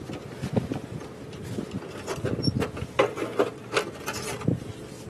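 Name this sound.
camping stove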